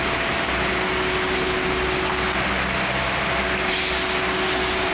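Steady, fairly loud hum and hiss of constant background noise, with a faint steady tone running through it.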